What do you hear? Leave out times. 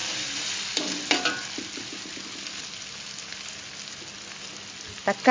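Onion, ginger and garlic paste sizzling in hot oil in a stainless steel wok, stirred with a metal slotted spatula that clicks and scrapes against the pan.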